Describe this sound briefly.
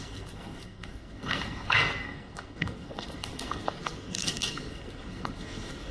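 Pet macaques eating small snack cakes by hand.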